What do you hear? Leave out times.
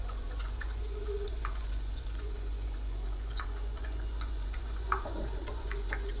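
Breadcrumb-coated beef mince cutlets shallow-frying in oil in a non-stick pan: a steady sizzle with scattered small crackles.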